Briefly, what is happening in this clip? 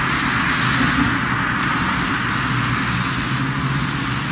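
Steady night street ambience.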